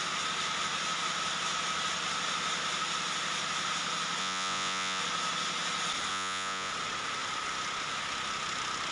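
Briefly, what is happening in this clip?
Sawmill band saw running and ripping a log lengthwise into boards, a steady mechanical noise with a constant high tone.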